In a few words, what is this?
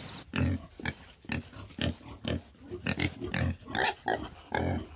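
pig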